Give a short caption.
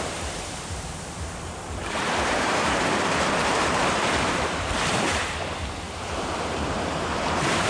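Ocean waves washing in.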